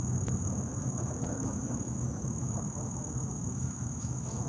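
Insects trilling in one continuous high-pitched tone, over a faint low background rumble.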